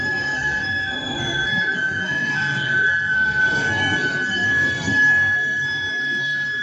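Steel billet induction heating coils running, giving a steady high-pitched whine with overtones over a low industrial rumble.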